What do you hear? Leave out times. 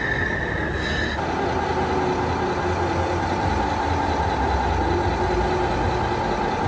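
Steady background noise with a constant tone.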